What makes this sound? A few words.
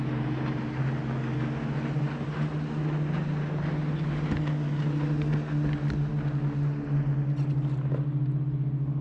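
motorboat engine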